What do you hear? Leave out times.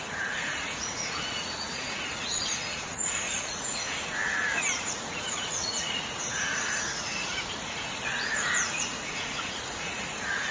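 Birds singing and calling over a steady outdoor hiss: quick high chirps.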